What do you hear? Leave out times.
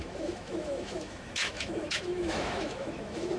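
A flock of domestic pigeons cooing continuously, many wavering low calls overlapping, with a few sharp clicks scattered through.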